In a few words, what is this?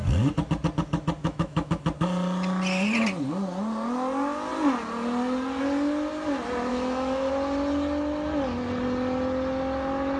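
car exhaust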